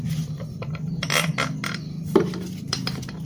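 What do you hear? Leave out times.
Small metal clinks and rubbing scrapes, several separate knocks, as a block is pushed and worked by hand onto a metal shaft and flange, over a steady low hum.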